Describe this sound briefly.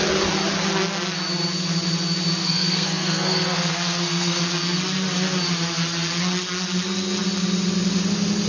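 Quadcopter's motors and propellers buzzing steadily as it flies, the pitch shifting up and down a few times as the motor speeds change.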